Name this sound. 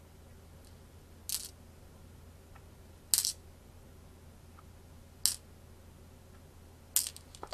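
Go stones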